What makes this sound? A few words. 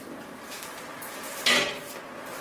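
cloth rubbing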